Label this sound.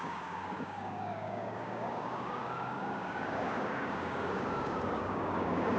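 siren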